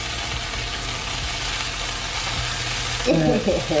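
Plant-based bacon strips sizzling steadily as they fry in a skillet. A voice starts speaking near the end.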